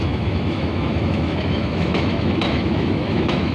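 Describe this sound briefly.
Bangladesh Railway intercity passenger coaches of the Subarna Express rolling past close by: a steady rumble with the wheels clacking over the rail joints in a regular clickety-clack.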